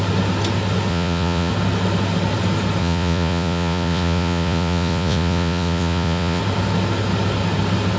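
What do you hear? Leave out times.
A steady, even hum like a fan or motor running, with scattered faint light ticks over it.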